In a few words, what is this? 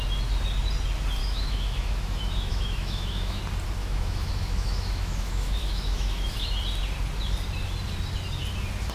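birds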